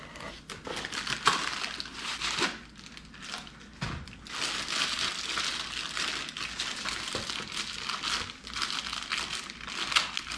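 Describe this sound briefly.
Clear plastic packaging bag crinkling and rustling as it is handled and pulled open around a crossbow part.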